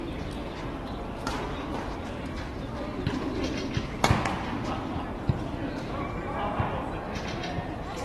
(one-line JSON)
{"title": "Shipilovskiy Proyezd, строение, Moskva, Russia - Evening in the park. 8 years later.", "date": "2019-04-30 18:30:00", "description": "Park, Volleyball, Badminton, Birds, Pedestrians.\nTascam DR-100 MkIII, int. mics.", "latitude": "55.61", "longitude": "37.69", "altitude": "178", "timezone": "Europe/Moscow"}